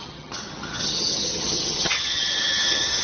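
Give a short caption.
Mixing head of a two-colour polyurethane shoe-sole pouring machine running with a high, drill-like whine.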